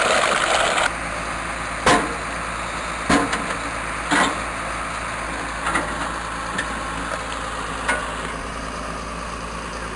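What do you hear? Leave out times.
Heavy diesel engine of a lorry or excavator running steadily, with scattered sharp knocks and clatters of stones and tools in the trench.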